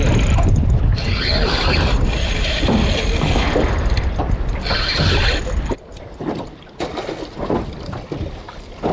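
Wind rumbling on the microphone as a spinning reel is wound in on a hooked queenfish, with two brief higher-pitched buzzes about a second and a half and five seconds in. The rumble drops away about six seconds in, leaving quieter clicks and handling sounds.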